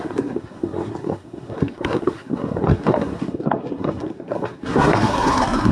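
Irregular clicks, knocks and rustling as the buckles and straps of an inflatable life jacket are fastened and someone moves about a boat cabin. About five seconds in, a steadier rushing sound takes over.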